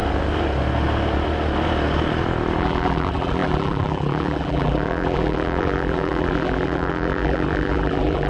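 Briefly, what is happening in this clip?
Honda XR250 Baja's single-cylinder four-stroke engine running steadily at a constant throttle as the bike rides along, heard from the bike's own mounted camera.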